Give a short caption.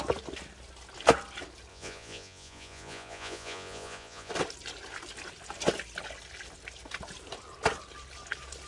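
Water trickling and splashing.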